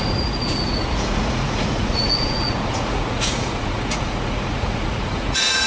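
Steady city traffic noise with two short high squeals. About half a second before the end, the Peace Bell tower's cluster of bells starts ringing loudly, many tones at once, beginning the 7 p.m. chime.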